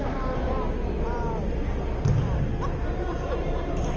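A basketball bounced once, hard, on a hardwood gym floor about halfway through, over the chatter of voices in the gym.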